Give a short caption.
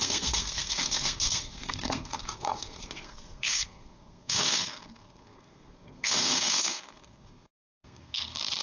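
Aerosol can spraying: several short bursts.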